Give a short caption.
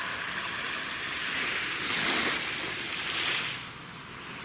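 Waves washing ashore.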